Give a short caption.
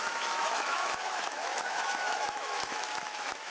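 Large audience applauding steadily.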